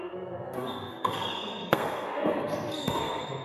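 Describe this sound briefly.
Badminton rally.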